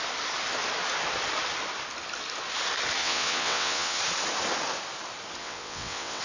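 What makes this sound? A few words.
ocean waves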